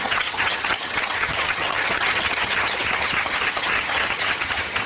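An audience applauding, with many hands clapping steadily and dense, sustained applause.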